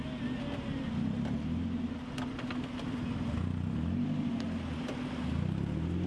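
Off-road buggy's engine running under load in deep mud, revving up and falling back several times as the driver works the throttle, with a few sharp clicks about two and a half seconds in.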